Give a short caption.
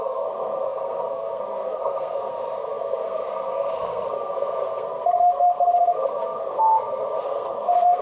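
Yaesu FT-950 HF transceiver receiving a Morse code (CW) signal on the 15 m band.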